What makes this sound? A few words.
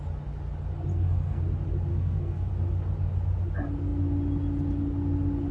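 boat engine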